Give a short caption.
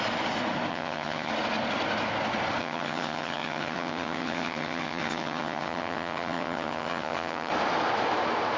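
Diesel locomotive hauling passenger coaches in along the platform, its engine running with a steady low note.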